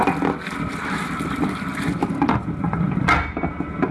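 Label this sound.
mixer grinder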